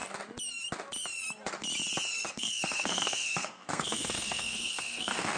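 Consumer fireworks firing in quick succession: a string of about eight shrill, wavering whistling shots about half a second apart, with a longer one about four seconds in.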